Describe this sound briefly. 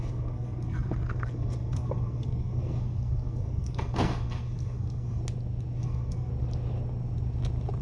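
Cat purring in a steady low rumble, with many small faint clicks of kittens eating from a plate.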